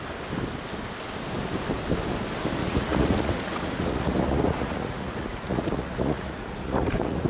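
Sea surf breaking and washing over rocks, with wind buffeting the microphone. The wash swells louder about two and a half seconds in and again near the end.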